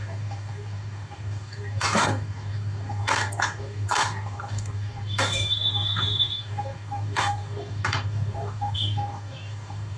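Hard plastic clicks and knocks from a laptop's keyboard and top case being handled and set into place, about seven sharp ones spread through the first two thirds, over a steady low hum.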